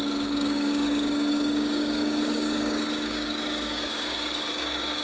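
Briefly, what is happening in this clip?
Мастерица electric meat grinder's motor running with its screw juicer attachment, pressing apples.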